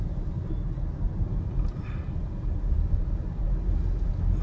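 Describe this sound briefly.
Car cruising at highway speed, heard from inside the cabin: a steady low rumble of road and tyre noise with the engine under it.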